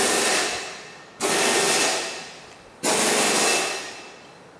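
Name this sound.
shop press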